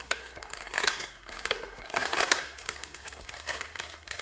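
Clear plastic zip pouch and plastic packaging crinkling and rustling, with small plastic clicks and knocks, as a Play-Doh tool set is pulled out of the pouch.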